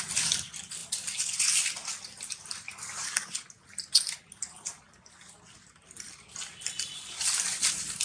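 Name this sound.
monkey eating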